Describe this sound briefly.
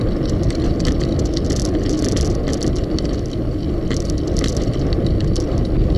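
Riding noise from a bicycle on a city street heard through a bike-mounted action camera: a steady rumble of wind on the microphone and tyres on the road, with frequent small rattles and clicks throughout.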